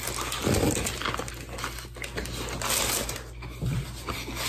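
Paper wrapping crinkling and rustling in short, scattered bursts as it is handled.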